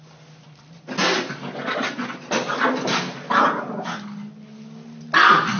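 A small dog huffing and barking in a string of short, rough outbursts, the loudest a sharp bark near the end.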